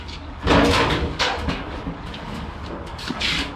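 Large sheet-metal floor pan scraping and rubbing against the car body as it is shoved into place. There is a loud grating scrape about half a second in and a shorter, higher scrape near the end, with lighter metal clatter between.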